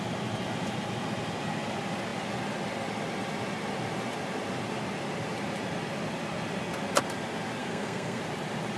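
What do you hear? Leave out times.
Steady loud rumble of engines and wheels inside an Airbus airliner's cockpit during the landing rollout.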